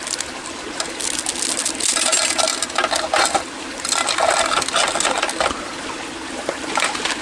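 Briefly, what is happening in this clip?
Food-prep handling sounds at a camp table.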